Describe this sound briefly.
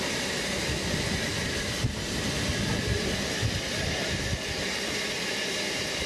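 Narrow-gauge steam tank engine Lyd, a 2-6-2T, moving slowly alongside carriages with a steady hiss of steam.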